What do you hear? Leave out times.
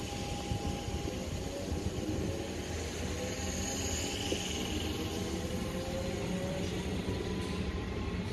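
Metro Trains Melbourne electric suburban train running past along the platform.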